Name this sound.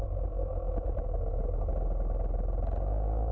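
kart engine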